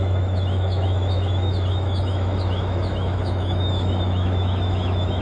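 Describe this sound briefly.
Trains at a rail platform. First there is a steady low hum with a run of short, high wheel squeaks.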